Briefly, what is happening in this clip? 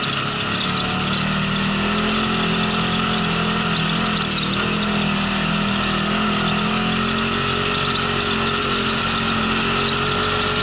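Polaris RZR side-by-side's engine running steadily as it climbs a gravel road, its pitch rising and falling a little with the throttle, over a steady rush of tyre and wind noise.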